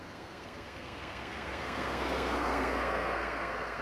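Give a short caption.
Sulzer 12LDA28 diesel engine of a 060-DA (LDE2100) locomotive running under load as it hauls a freight train slowly toward the listener.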